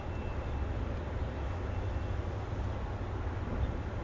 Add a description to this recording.
near fort Bengħajsa, the wind hits an iron door at a seemingly abandoned house. (SD702)